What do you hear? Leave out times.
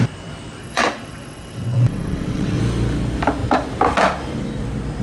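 A bamboo serving tray set down on a countertop, and an enamel mug and a ceramic soup bowl set onto it.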